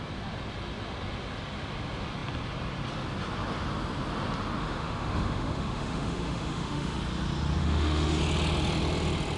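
A road vehicle's engine and tyres building up as it approaches, loudest about eight seconds in as it passes, then fading away.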